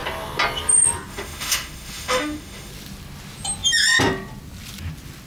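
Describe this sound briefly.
A wooden cupboard door and shelf being handled, with a few clicks and knocks.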